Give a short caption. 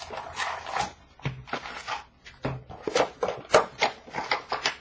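Hands handling a box of 2015-16 O-Pee-Chee Platinum hockey cards and its foil packs: scattered cardboard clicks and wrapper crinkling.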